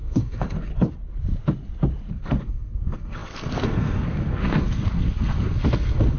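Several sharp knocks on a small fishing boat in the first three seconds, then a steady rush of wind and sea water as a hooked fish is hauled splashing along the surface on a hand line.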